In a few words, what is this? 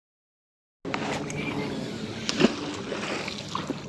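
water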